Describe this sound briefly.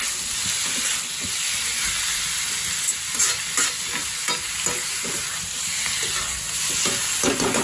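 Chicken pieces frying with onions and tomatoes in a metal kadai: a steady sizzle, with the spatula scraping and clicking against the pan as they are stirred.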